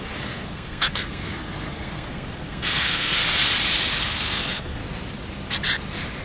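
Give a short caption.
Felt-tip marker pen drawing on paper.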